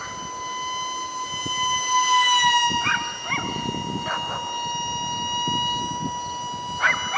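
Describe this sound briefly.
A 30 mm electric ducted fan on a micro foam RC jet, whining steadily at a high pitch in flight.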